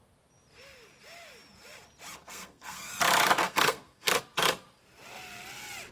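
Cordless drill driving screws into pressure-treated boards: short trigger pulls, the motor whine rising and falling in pitch, then several louder bursts in the middle as the screws go in, and a last short whine near the end.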